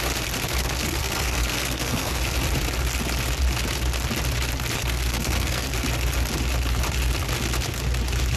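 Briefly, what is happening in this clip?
Steady rain-like hiss over the low, even rumble of a car driving.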